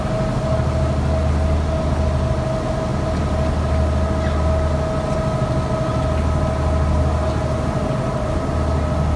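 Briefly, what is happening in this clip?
Lake cruise ship's engine running steadily under way.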